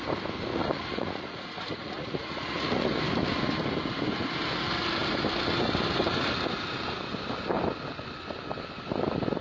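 Wind buffeting the microphone of a moving motorcycle, with the bike's engine running steadily underneath.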